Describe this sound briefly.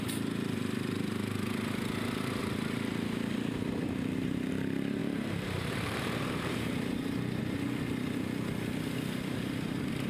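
Motorcycle engines running at riding speed, heard from a moving bike in a group ride, with a steady rush of wind noise.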